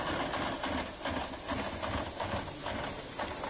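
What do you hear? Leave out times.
Gauge 1 model train wheels rolling on the track.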